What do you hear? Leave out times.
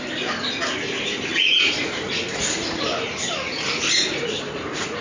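Caged parrots screeching.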